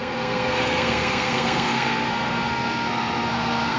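Air conditioner's compressor and fan motor running: a steady whirring hum with several held tones, growing louder about half a second in. The system is running while being charged with refrigerant toward 65 psi after a filter drier replacement.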